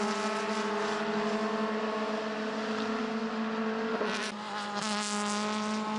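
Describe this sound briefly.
Several open-cockpit sports prototype race cars running hard on the circuit, their high-revving engines overlapping at different pitches.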